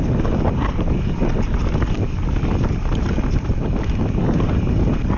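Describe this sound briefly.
Wind buffeting the microphone and mountain-bike tyres rumbling over a rough dirt trail at speed, with frequent small knocks and rattles from the bike.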